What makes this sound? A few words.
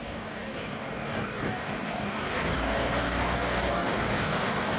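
backhoe loader engine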